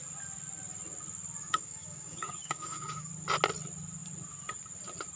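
Insect trilling steadily on one high note, with a few short clicks and knocks, twice the loudest around one and a half and three and a half seconds in, as a plastic bucket lid is handled and lifted off.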